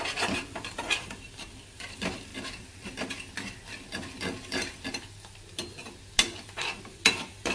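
Ladle stirring and scraping onions frying in oil in a steel kadai: a run of short scrapes and clicks over a sizzle, with a few sharper knocks on the pan in the second half.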